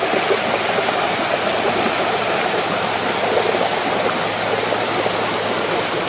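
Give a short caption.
Small rocky woodland stream rushing over shallow rapids, a steady flow of water.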